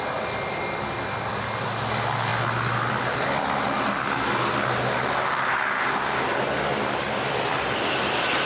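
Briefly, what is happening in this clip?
Silver Airways ATR 42-600 twin turboprop on landing approach, its Pratt & Whitney PW127M engines and six-bladed propellers running with a steady low propeller hum under a broad drone. The sound grows gradually louder as the aircraft nears.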